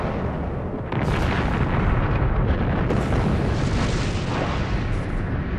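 Nuclear bomb test blast: a deep, continuous rumbling roar with a second surge about a second in.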